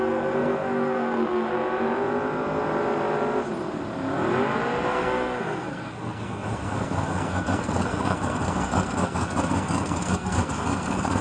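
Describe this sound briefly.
Race engines of Camaro and Mustang drag cars.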